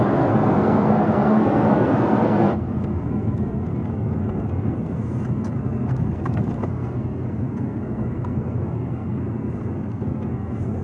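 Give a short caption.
Cabin sound of a Skoda Superb's 2.0-litre turbocharged four-cylinder on the move. Steady engine and road noise at speed gives way to quieter cruising.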